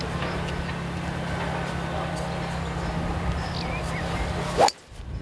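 A golf club swung through and striking the ball from the fairway: one sharp, loud crack about four and a half seconds in, over steady low outdoor background noise.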